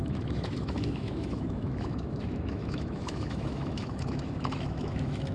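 Steady wind buffeting the microphone, with scattered small splashes from a hooked trout thrashing at the water's surface.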